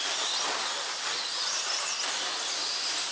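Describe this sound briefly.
1/10-scale 2WD short-course RC trucks racing on a dirt track: a constant high-pitched whine and hiss from their electric motors, gears and tyres.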